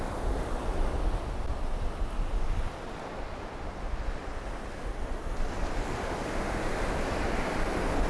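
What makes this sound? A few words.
ocean waves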